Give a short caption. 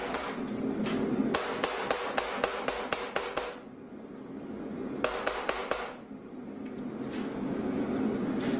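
Hand hammer striking red-hot steel bar stock on a steel swage block, bending it into the curved tines of a grappling hook.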